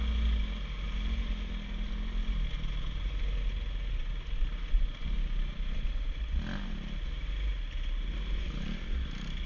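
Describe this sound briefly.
Dirt bike engine running at low, varying throttle on a slow trail ride, its pitch rising and falling, with wind buffeting the microphone.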